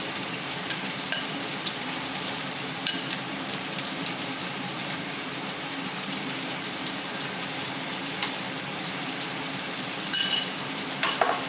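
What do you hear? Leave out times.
Skewered chicken pieces sizzling steadily as they shallow-fry in oil in a pan over a low flame.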